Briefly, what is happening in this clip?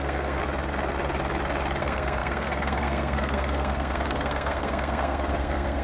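Single-engine light helicopter descending to land, its main rotor chopping and engine noise steady and loud, growing a little louder as it comes down close.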